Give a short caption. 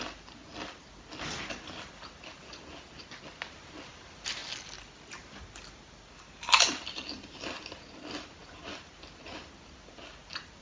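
Lay's potato chips being bitten and chewed close to the microphone.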